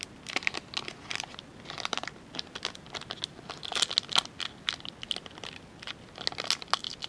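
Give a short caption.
Foil trading-card pack crinkling and tearing as it is worked open by hand.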